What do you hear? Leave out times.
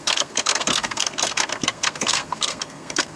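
Hand ratchet clicking in quick runs of many ticks with short pauses, as bolts holding an aluminum cowl to a steel frame are run in and tightened.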